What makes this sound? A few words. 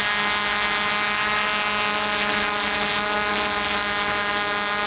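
drone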